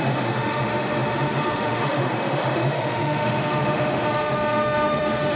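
CAMaster CNC router and its dust collection system running together: a steady rushing noise with several high, steady whines on top.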